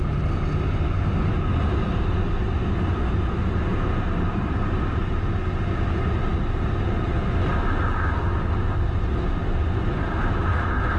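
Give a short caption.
Bajaj Dominar 400's single-cylinder engine running steadily under way.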